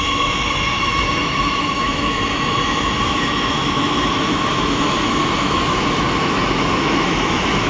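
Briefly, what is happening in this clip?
Madrid Metro Series 8000 train running along an underground platform.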